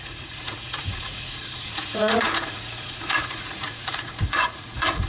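Spatula stirring chopped cherry tomatoes, onions and red peppers in an oiled frying pan, with a faint sizzle and, from about two seconds in, several sharp knocks of the spatula against the pan.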